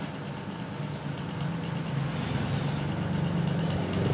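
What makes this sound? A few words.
vehicle engine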